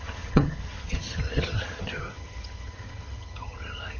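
A knock on the wooden workbench about half a second in, then soft handling of a plastic glue bottle and small wooden blocks, with quiet indistinct muttering.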